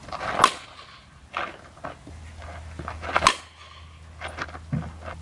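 Softball bat hitting tossed softballs: two sharp cracks about three seconds apart.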